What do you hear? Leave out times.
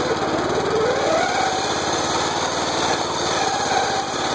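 Riding lawn mower's small engine running continuously as the mower drives along, its pitch rising and falling several times with changes in speed. The mower's drive gears are misaligned.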